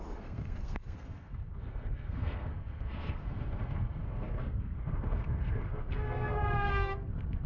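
Wind buffeting the helmet camera's microphone and the rumble of a downhill mountain bike running fast over a rough dirt trail, with a sharp knock about a second in. Near the end a held, steady-pitched call lasting about a second from a person beside the course.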